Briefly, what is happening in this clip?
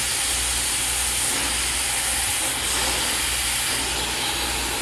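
Handheld hair dryer blowing at full airflow into hair wound on a round brush, a steady rushing hiss over a low motor hum, its level shifting only a little.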